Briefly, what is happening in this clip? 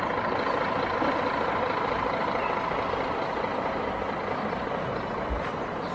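Steady hum of distant traffic and engines across an outdoor city.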